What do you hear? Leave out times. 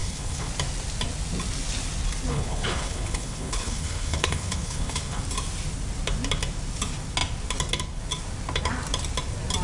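Okonomiyaki batter and shredded cabbage sizzling on a hot steel tabletop griddle while two metal spatulas chop and scrape against the plate in quick, uneven strokes, over a steady low hum.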